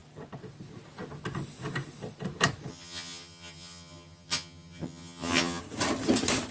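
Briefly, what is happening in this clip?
Click-type torque wrench tightening the camshaft pulley nut to about 70 N·m.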